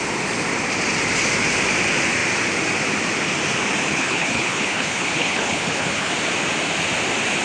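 Swift floodwater from a breached river embankment, rushing and churning in a steady, unbroken rush.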